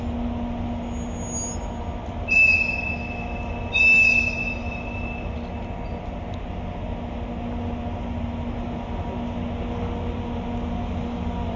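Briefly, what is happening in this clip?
EF64 electric locomotive standing with its on-board equipment humming steadily.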